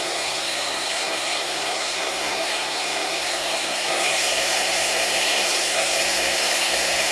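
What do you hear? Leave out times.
Steady fan-like whirring with a constant humming tone, from a running iTeraCare handheld terahertz wand held over the body.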